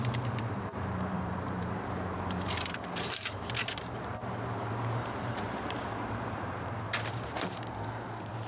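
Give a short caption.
Handling noises inside an SUV's cabin.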